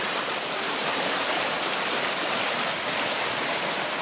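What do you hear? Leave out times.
Muddy floodwater rushing fast and shallow over the ground, a steady loud rush of churning water.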